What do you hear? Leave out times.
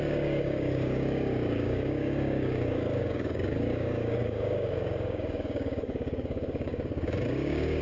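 Kawasaki KLR650's single-cylinder four-stroke engine running as the bike is ridden along a trail, the revs rising and falling several times as the throttle is opened and eased.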